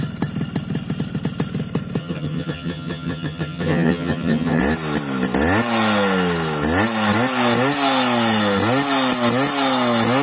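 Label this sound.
motorcycle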